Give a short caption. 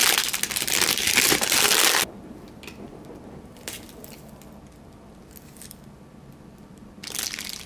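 Plastic grocery packaging and plastic bags crinkling and rustling as items are handled and unpacked. The sound comes in bursts.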